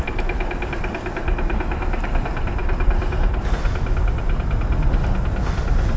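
Ottobock B500 power wheelchair's electric drive running: a faint steady whine with a fast, even ticking over a low rumble from the chair rolling along.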